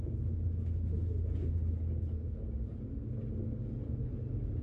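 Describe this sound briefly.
A bus engine running under load with steady low road and tyre noise, heard from inside the moving bus. Occasional light rattles come through as it drives along.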